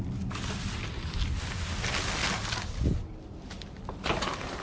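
Wind rumbling on the microphone and a plastic bag rustling, with a dull thump about three seconds in.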